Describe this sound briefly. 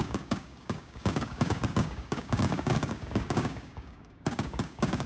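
Aerial firework shells bursting in a rapid, dense barrage of booms and crackles.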